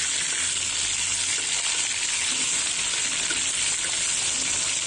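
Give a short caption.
Rohu fish pieces frying in hot oil in a wok: a steady sizzle with many small crackles.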